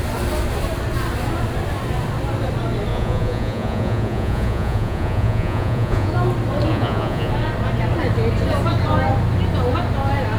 嘉義東市場, Chiayi City - Walking in the very old market
Walking in the very old market, Traffic sound